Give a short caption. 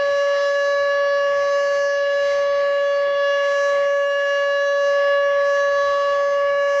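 Dual-rotor Fedelcode Type Mach 5 outdoor warning siren sounding a steady alert tone, both choppers working. It runs slow and wavers a little in pitch.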